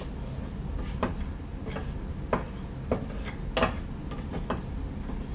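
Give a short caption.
A wooden spatula knocking and scraping against a frying pan while stirring cashew nuts in ghee.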